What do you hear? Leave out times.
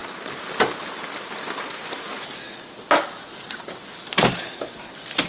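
Hand staple gun snapping staples through paper underlayment into a wooden plank roof.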